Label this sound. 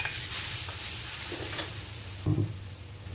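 frying food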